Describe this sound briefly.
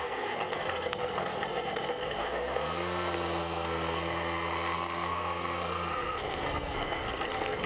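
Small motorbike engine running under way.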